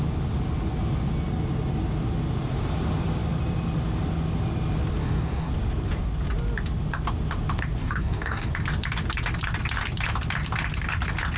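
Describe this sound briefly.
Steady low rumble inside a Boeing 747-400's cabin as the jet rolls out on the runway after landing, engines near idle.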